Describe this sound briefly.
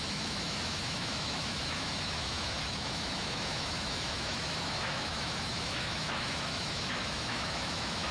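Loud, steady din of sawmill machinery running, an even noise with a constant high hiss and no distinct strokes.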